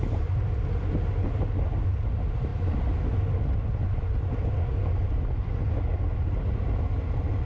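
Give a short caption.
Steady, loud wind rumble buffeting the microphone of a camera riding on a bicycle at race speed.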